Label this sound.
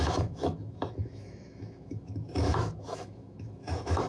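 kitchen knife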